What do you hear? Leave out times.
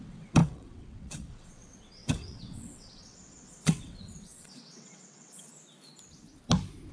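Hatchet chopping into the wood of a tree stump.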